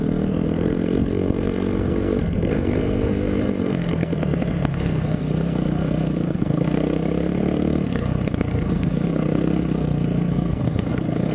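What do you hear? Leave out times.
Dirt bike engine running under load on a rough trail, its revs rising and falling again and again with the throttle.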